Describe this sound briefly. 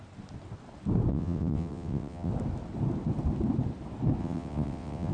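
Thunderstorm: steady rain.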